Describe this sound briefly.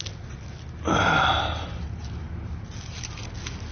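Dry roots and crown of a Sempervivum heuffelii clump crackling and tearing as hands rip it apart into separate rosettes.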